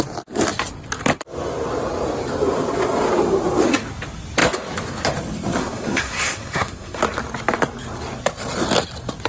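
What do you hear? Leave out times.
Skateboard wheels rolling over rough, cracked asphalt and concrete.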